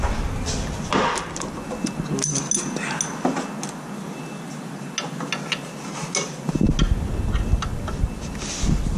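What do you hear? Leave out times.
Irregular light metallic clicks and taps of a wrench being fitted to and worked on the alternator's lower 12 mm bolt.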